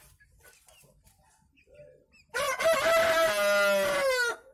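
A rooster crowing once, a single crow of about two seconds that starts about halfway in, with a long held final note that falls away at the end. Soft hen clucks come before it.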